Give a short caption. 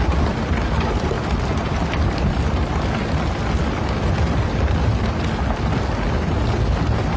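Steady rush of water spray and boat engine noise on a pole-and-line tuna boat, with scattered knocks as tuna are flung onto the deck.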